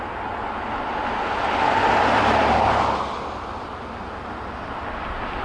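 A car driving past, its tyre and engine noise swelling to a peak about two and a half seconds in and fading away, with another vehicle approaching near the end.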